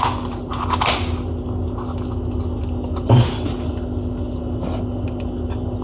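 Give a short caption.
Kitchen scissors cutting through a roast chicken's skin and rib bones: a few soft crackles.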